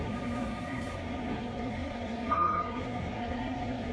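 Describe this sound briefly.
Kone elevator car descending: a steady two-tone hum from the car's drive and ventilation fan, with about five short single beeps spread out as it passes floors, and a few faint clicks.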